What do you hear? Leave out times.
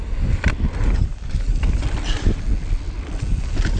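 Wind buffeting the microphone during a fast mountain bike descent: a loud, steady low rumble, with a few sharp clicks and rattles from the bike over rough trail scattered through it.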